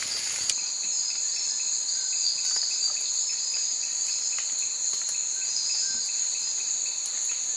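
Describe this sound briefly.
Night chorus of insects in the rainforest: a steady high-pitched shrilling at two pitches. A faster pulsing trill sits beneath it in the first part, and faint scattered clicks come and go.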